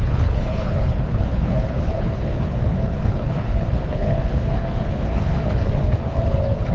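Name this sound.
wind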